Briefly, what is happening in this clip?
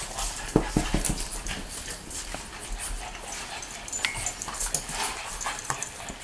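Small dog licking and mouthing a person's hand and panting.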